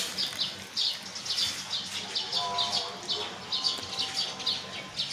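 Small birds chirping: quick, high chirps repeated several times a second.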